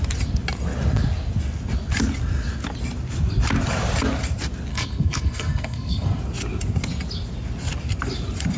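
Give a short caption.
Wide flat hoof-trimming blade paring the sole of a donkey's badly overgrown hoof on a wooden block: sharp, irregular cracks and knocks as slices of hoof horn are cut away and the blade meets the wood.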